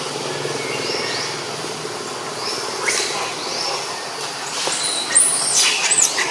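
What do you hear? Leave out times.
Forest ambience: birds chirping and calling with short, sweeping high notes, over a steady background hiss.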